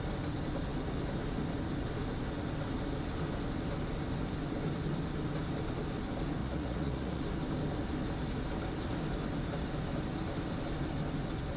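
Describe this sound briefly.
Claas combine harvester working, a steady loud mechanical drone.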